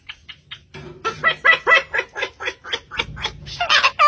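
Yellow-headed Amazon parrot imitating laughter: a run of short 'ha' notes, soft and sparse at first, then louder and quicker from about a second in, turning into wavering drawn-out cackles near the end.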